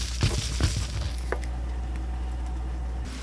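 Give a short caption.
Camp cookware handled on a wooden camp table: a few light knocks as a cup and small items are set down.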